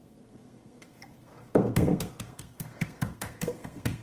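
Hands working oil and Worcestershire sauce into a raw veal joint on a board: irregular taps, knocks and handling noises starting about two seconds in, after a quiet start.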